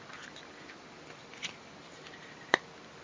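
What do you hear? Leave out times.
Small clicks, ticks and rubbing from handling a silicone key cover as it is stretched and pressed onto a round plastic remote engine-starter fob.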